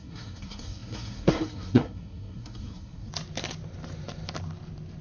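Handling of a stack of Topps Finest chromium baseball cards: two dull knocks about a second in, then a few light, crisp card clicks, over a low steady hum.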